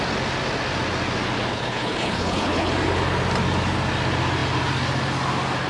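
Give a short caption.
Steady low hum of idling diesel truck engines under a broad, even rushing noise.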